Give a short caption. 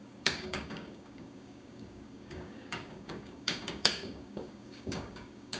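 Irregular sharp clicks and knocks, about a dozen, from a plastic LED work light and its clamp being handled and fitted against a PVC pipe frame.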